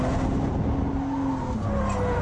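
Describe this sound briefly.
BMW E36 328is's M52 inline-six heard from inside the cabin, idling.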